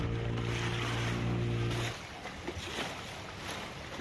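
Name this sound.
boat motor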